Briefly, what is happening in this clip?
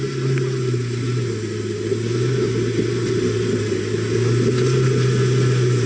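Off-road 4x4 pickup engines running at low revs on a rocky climb.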